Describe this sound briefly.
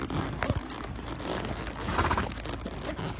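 A horse walking through dry fallen leaves: irregular crunching and rustling of hooves in the leaves.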